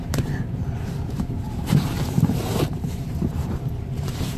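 Ribbon being pulled loose from a black cardboard gift box, with soft rustling and a few light knocks as the box is handled; one louder knock about two seconds in.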